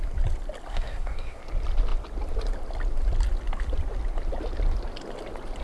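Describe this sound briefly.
Lake water lapping and splashing against a small fishing boat's hull, with scattered small slaps and a low, uneven rumble of wind on the microphone.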